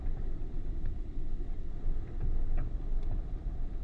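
Wind buffeting an outdoor camera microphone: a loud, gusty low rumble. A few faint sharp knocks from the tennis rally, ball hits and bounces, come through near the end.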